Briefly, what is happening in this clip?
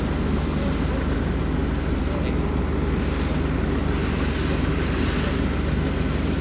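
Light aircraft piston engine idling steadily with its propeller turning, a constant low hum.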